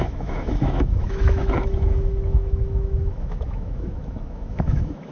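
Wind rumbling on the microphone over water sloshing against the side of a boat, with a few short splashes. A steady tone is held for about two seconds a little after the start.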